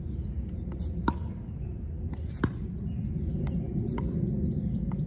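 Pickleball paddles striking a plastic pickleball during a dink rally: a series of short, sharp pops, the two loudest about half a second in and just under two and a half seconds in, over a low steady background rumble.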